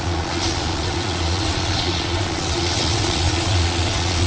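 Spiced bitter gourd, onions and tomatoes sizzling in a stainless steel kadhai while a silicone spatula stirs them, over a steady low hum.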